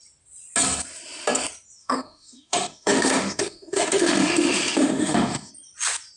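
Food processor and blender parts being handled: a run of irregular clicks, knocks and rattles from the jug and bowl, starting about half a second in, with no motor running.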